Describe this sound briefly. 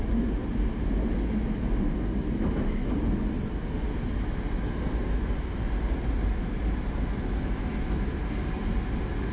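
Interior running noise of a Moscow Metro 81-765/766/767 train in a tunnel: a steady, loud rumble of wheels and traction equipment, broken by a few sharp clicks.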